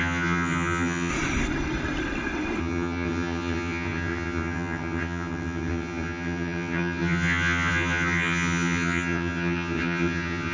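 Underwater bubbling and rumble of divers' exhaled air, in two loud surges about eight seconds apart, each fading over a couple of seconds, with a steadier bubbling between, heard through an underwater camera housing.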